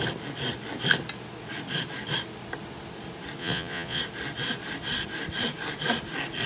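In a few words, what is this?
hand saw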